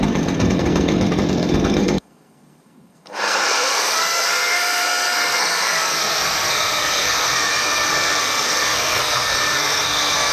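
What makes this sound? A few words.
chainsaw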